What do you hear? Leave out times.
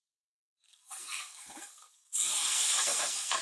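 Steak frying in butter with garlic cloves in a frying pan.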